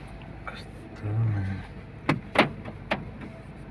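Car engine idling, heard from inside the cabin as a steady low rumble. A short low hum, like a voice, comes about a second in, and three sharp clicks follow in the second half.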